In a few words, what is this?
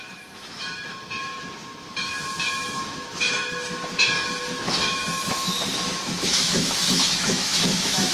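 steam locomotive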